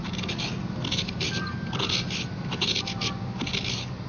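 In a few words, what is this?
coconut scraper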